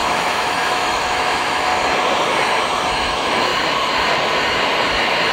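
Black+Decker heat gun running: a steady rush of blown air with a faint steady whine, heating the plastic of a GoPro screen surround to soften it.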